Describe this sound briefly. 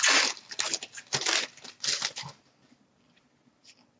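Foil wrapper of a hockey trading-card pack crinkling and tearing as it is opened by hand and the cards are slid out.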